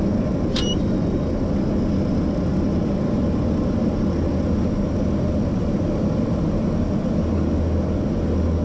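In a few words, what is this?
turboprop aircraft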